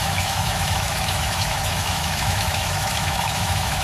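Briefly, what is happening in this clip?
Fish head pieces shallow-frying in hot oil in a pan: a steady sizzle.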